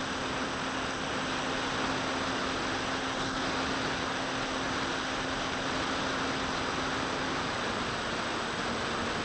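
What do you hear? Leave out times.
Bixler 2 RC plane's Turnigy D2826-10 1400kv brushless motor spinning an 8x5 pusher propeller, running steadily in flight, heard from a camera on the plane with wind rushing over its microphone.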